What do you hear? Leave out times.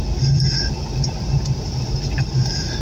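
Car engine and road noise from inside the cabin: a steady low hum as the car creeps along at low speed.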